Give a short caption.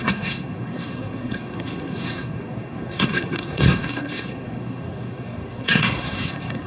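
Old aluminium winding wire being pulled out of a WEG 1/2 hp pump motor's steel stator with pliers: irregular metallic clinks, clicks and short scrapes as the strands come free against the core and the pliers.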